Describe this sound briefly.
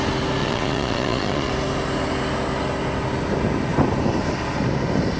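Old combine harvester's diesel engine running steadily as the machine drives along, with a constant engine hum.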